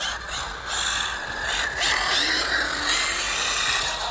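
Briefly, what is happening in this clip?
ZD Racing 08425 1/8-scale brushless RC buggy being driven on asphalt.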